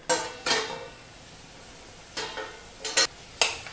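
Stainless-steel cookware clinking: a steel lid is lifted off a steel pot with pot tongs, and a steel spoon knocks and scrapes against the pot while stirring softened onions. There are about five sharp metal clinks, each with a short ring.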